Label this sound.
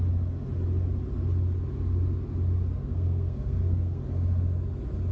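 boat engine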